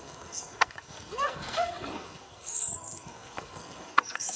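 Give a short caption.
A troop of Bolivian squirrel monkeys giving many short, very high-pitched chirps and peeps while leaves and branches rustle as they leap through the canopy.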